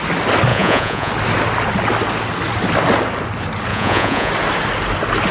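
Small waves washing against a rocky shoreline in a run of irregular soft swishes, with a little wind on the microphone.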